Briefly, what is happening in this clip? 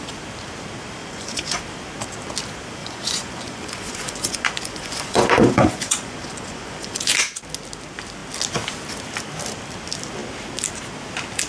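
Small handling sounds of jute twine and craft tools on a work table: scattered light clicks and taps.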